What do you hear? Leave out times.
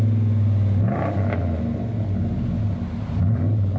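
1998 GMC Sierra's 5.7-litre V8 running through a true dual exhaust with an X-pipe and Street Demon performance mufflers, idling and being revved several times, each rev rising and falling back.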